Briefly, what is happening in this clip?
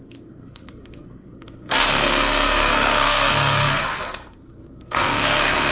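KastKing Speed Demon electric fillet knife running, its motor and reciprocating blades buzzing as it cuts into a catfish.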